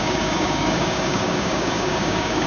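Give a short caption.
CGR-155 compact drill rig running steadily at constant power, a continuous machine noise with a few steady tones held throughout.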